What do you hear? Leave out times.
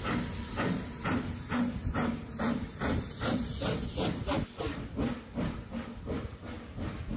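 Steam locomotive starting a train: a short whistle pip.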